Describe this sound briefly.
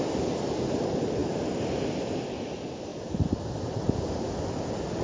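Ocean surf breaking and washing up a sandy beach in a steady rush, with a few short low thumps from wind gusting on the microphone.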